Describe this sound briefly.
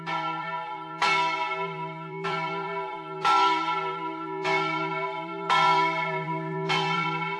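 A single church bell swinging in its tower frame.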